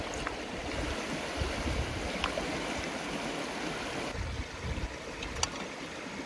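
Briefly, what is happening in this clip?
Shallow river running over stones: a steady rush of flowing water.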